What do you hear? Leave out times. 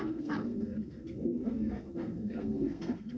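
Domestic pigeons cooing: a continuous, low, warbling coo that rolls on without a break.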